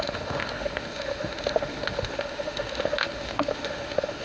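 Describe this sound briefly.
Underwater sound: bubbling and water movement with many irregular sharp clicks and knocks over a steady hum.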